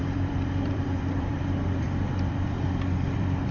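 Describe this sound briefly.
Steady low engine hum, like a truck engine idling, holding the same pitch and level throughout.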